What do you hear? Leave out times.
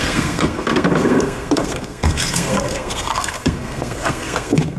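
Hand-handling noise on a plastic 24 V ride-on toy battery. First come scattered small clicks as the fuse-cover screw is turned back in by hand.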